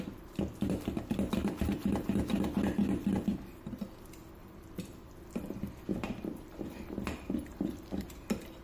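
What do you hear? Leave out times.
Wire whisk beating thick cake batter by hand in a glass bowl: rapid strokes.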